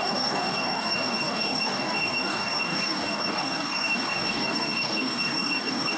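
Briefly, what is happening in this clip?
Steady background noise with an unbroken, high-pitched whine held at one pitch over a constant hiss, and a faint tick or two.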